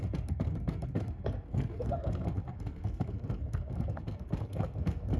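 Dense, irregular knocking from several people at once smashing and chopping fresh herbs and aromatics on boards, several strikes a second and overlapping.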